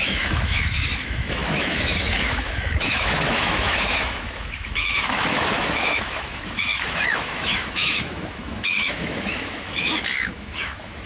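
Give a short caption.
A flock of red-billed gulls calling and squabbling, with many short, harsh squawks overlapping one another throughout.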